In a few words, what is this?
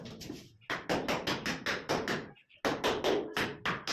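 tile tapping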